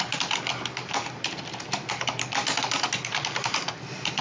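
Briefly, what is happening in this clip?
Typing on a computer keyboard.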